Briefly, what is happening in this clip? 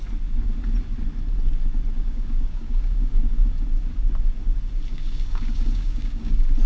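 Jeep driving, heard from a camera on its driver-side mirror: a steady low rumble of engine and wind on the microphone, with a few brief knocks now and then.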